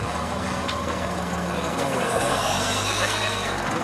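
City bus engine running as the bus pulls away, its low note shifting about halfway through, with a hiss of air in the middle.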